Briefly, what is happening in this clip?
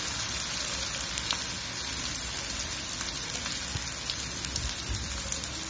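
Mung and urad dal pakora batter deep-frying in hot oil: a steady sizzle with small scattered crackles, just after the spoonfuls of batter have gone into the preheated oil.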